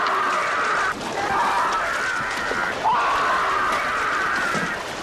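A man screaming in agony as a shark bites into him: three long, wavering screams in a row, the last fading toward the end.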